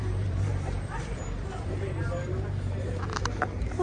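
Indoor background ambience: a steady low hum with faint, indistinct voices, and a single sharp clink near the end.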